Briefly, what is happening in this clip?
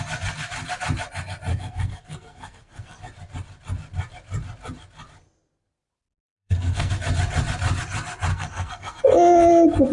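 A vegetable being grated by hand on a handheld slicer-grater with a plastic hand guard, in runs of quick back-and-forth strokes with short pauses between them.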